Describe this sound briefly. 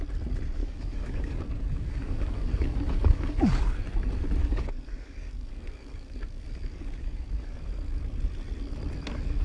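Mountain bike rolling down a dirt singletrack: wind rumbling on the camera microphone over tyre noise on dirt.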